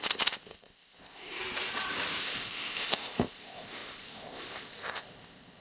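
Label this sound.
airsoft rifle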